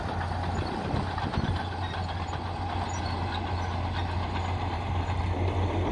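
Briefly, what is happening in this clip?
Caterpillar D6D crawler dozer's six-cylinder diesel engine running steadily under load as it pulls a scraper box through topsoil, with the steel tracks clanking.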